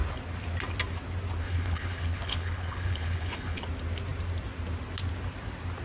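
Small snaps and ticks of dry twigs being handled in a stainless steel fire pit, with two sharp clicks: one under a second in, and one about five seconds in, as a long-neck lighter sparks and catches the kindling. A steady low hum runs underneath.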